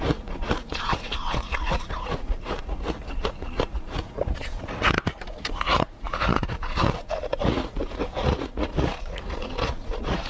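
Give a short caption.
Blocks of frozen ice being bitten and chewed close to a lapel microphone: continuous crisp crunching, with many sharp snaps and crackles as pieces break off.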